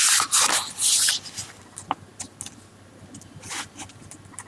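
Paper rustling as sheets are moved and turned over, then a few faint light taps.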